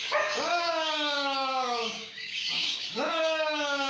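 A dog howling: two long drawn-out calls, each rising sharply at the start and then sliding slowly down in pitch, with a short gap between them.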